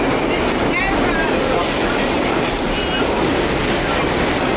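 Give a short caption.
Vintage New York subway car running, heard from inside the car: a loud, steady rumble of wheels on the rails.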